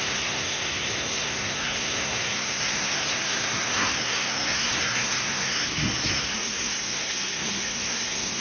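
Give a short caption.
Heavy rain pouring down in a storm: a dense, steady hiss of rain with no breaks.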